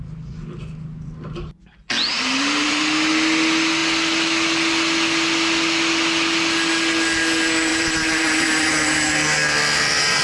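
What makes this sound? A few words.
angle grinder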